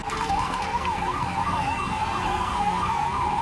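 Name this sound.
siren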